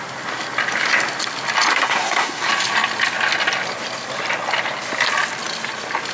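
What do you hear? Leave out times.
Indistinct hall ambience: an uneven background of rustling and handling noise with scattered light clicks and knocks, rising and falling in level.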